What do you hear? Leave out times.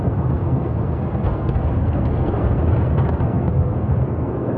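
Fireworks display: many aerial shells bursting in quick succession, their bangs merging into a continuous low rumble.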